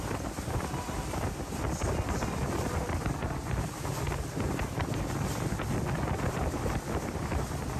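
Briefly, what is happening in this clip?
Wind buffeting the microphone aboard a Kevlacat 2800 power catamaran under way, over the steady rush of water along the hull and the low drone of its engines.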